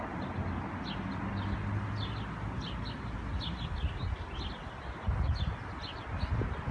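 Small birds chirping in short, high, repeated notes, a few each second, over a low rumbling on the microphone.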